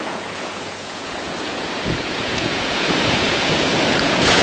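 Surf breaking and washing up a sandy beach, a steady rush that swells louder toward the end.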